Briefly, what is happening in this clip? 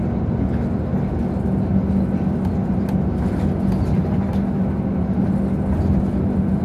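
Nissan Diesel ADG-RA273MAN city bus on the move, heard from inside the cabin: its diesel engine and running gear make a steady low hum that holds level throughout.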